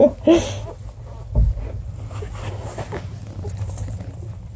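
Newborn coonhound puppies giving a few short squeaks in the first second while nursing on their mother, then faint shuffling in the straw, with a soft thump about one and a half seconds in.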